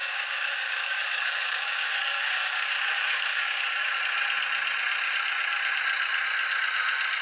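Simulated diesel engine sound of an O gauge model Fowler diesel shunter, running steadily as the locomotive shunts slowly along the track. The sound is thin, with little bass.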